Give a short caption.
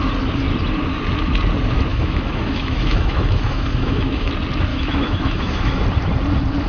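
Wind rushing over the microphone of a moving bicycle on an asphalt road.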